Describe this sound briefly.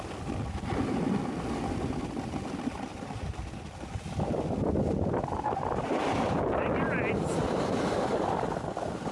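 Wind buffeting the microphone, mixed with the hiss and scrape of skis sliding over packed snow as the skier follows downhill.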